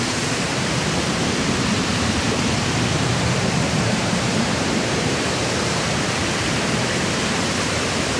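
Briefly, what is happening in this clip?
Steady rushing of a shallow, rocky river and waterfall: an even wash of water noise.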